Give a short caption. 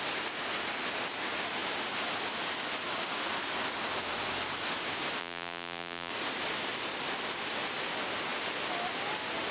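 Waterfall rushing steadily: a loud, even hiss of falling water.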